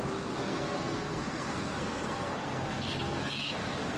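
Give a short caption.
Busy city street traffic.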